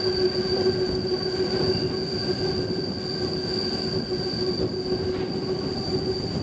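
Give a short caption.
Rhaetian Railway Bernina line train running, heard from a carriage window, with its wheels squealing on a curve.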